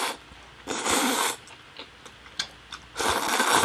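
Noodles and broth of spicy seafood instant noodles slurped from a bowl held to the mouth: three long slurps, one ending just after the start, one about a second in, the last near the end. A few faint clicks fall between them.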